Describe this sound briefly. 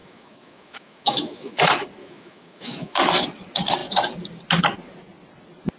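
Typing on a computer keyboard.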